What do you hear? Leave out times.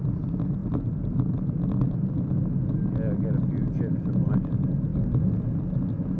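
Steady wind and road rumble on a camera riding along a street.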